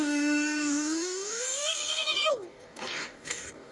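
A person's voice holding one long note, steady at first, then rising in pitch with a wobble before it breaks off after about two and a half seconds. A few faint clicks follow near the end.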